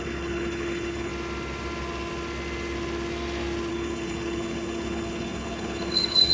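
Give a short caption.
Manitou MVT 1332 SL telehandler's diesel engine running steadily while the boom is lowered.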